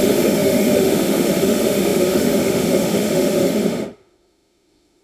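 Hot-air balloon's propane burner firing with a loud, steady hiss, shutting off abruptly about three and a half seconds in as the blast valve closes.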